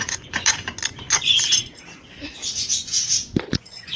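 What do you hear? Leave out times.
Hunter Beacon Hill ceiling fan running in reverse with a steady low hum, while a bird chirps in short, irregular bursts.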